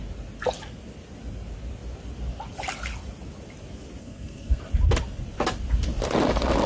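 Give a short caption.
A hooked crucian carp splashing and thrashing at the water's surface as it is played on the line: a series of irregular splashes.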